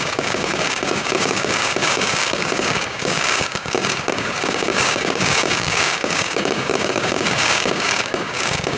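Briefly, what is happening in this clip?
Aerial fireworks display at full intensity: a dense, almost unbroken barrage of shell bursts and crackling.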